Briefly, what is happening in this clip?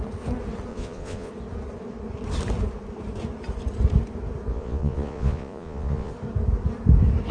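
Honeybees buzzing around an opened hive in a steady hum. Irregular knocks and thumps of wooden hive parts being handled as the hive is closed.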